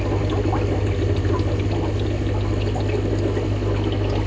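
Aquarium water trickling and splashing steadily, over a steady low hum.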